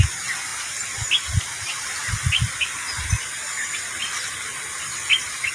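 Small birds giving short, high chirps every second or so over a steady high hiss of outdoor ambience, with brief low thumps of wind or handling on the microphone.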